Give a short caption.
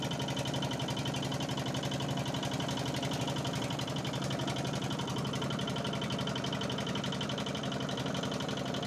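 Boat engine running steadily, a constant low drone that holds the same pitch throughout.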